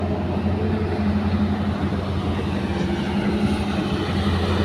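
Heavy diesel engine of an excavator or dump truck running steadily with a low, even hum.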